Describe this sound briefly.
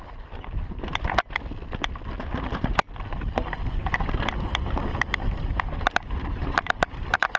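2015 Giant Reign Advanced mountain bike descending a dirt singletrack: a steady noisy rumble of tyres on the trail, cut through all along by frequent sharp clicks.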